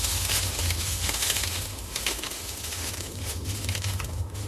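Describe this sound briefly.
Hands unwrapping a small potted cactus from white paper and plastic bubble wrap.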